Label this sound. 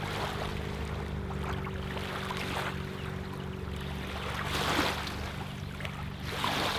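lake waves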